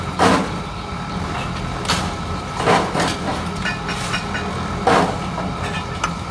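Bricklaying with a trowel on brick and mortar: three sharp knocks or scrapes about two seconds apart. A steady low engine hum runs underneath.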